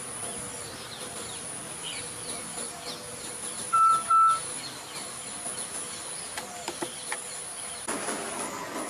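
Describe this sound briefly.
Forest ambience: insects drone steadily at a high pitch while birds chirp here and there.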